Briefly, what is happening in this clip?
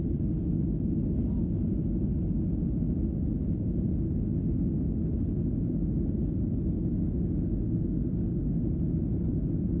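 Steady low rumble of an airliner's cabin with the engines running, even throughout with no rise or fall.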